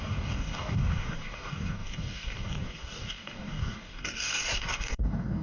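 Wind buffeting the microphone in irregular low rumbles over a steady outdoor hiss. About four seconds in, a louder hissing burst lasts about a second and cuts off abruptly.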